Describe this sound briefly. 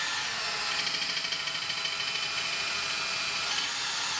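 Cordless drill spinning a carboy brush inside a glass carboy to scrub residue off the glass.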